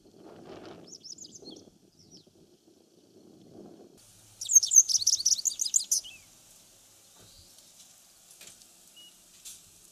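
Japanese wagtail singing: a few faint, high notes about one and a half seconds in, then a loud run of rapid, twittering notes lasting under two seconds, starting about four and a half seconds in.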